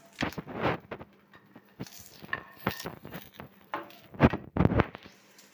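Several short scuffs and knocks of handling in a kitchen, loudest about four seconds in.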